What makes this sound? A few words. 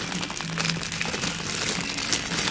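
plastic bag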